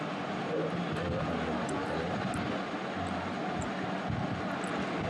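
Steady background room noise with faint, indistinct voices and a few light clicks.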